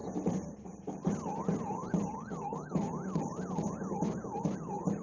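Police car siren in a fast yelp, its pitch rising and falling about two and a half times a second. It starts about one and a half seconds in and stops near the end, over a steady drumbeat.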